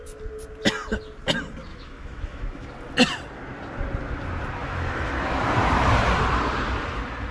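A passing vehicle: a rushing noise that swells to its loudest about six seconds in, then fades. Before it come three short, sharp sounds, the loudest a little under three and a half seconds in.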